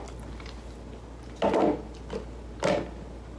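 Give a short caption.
Eating sounds.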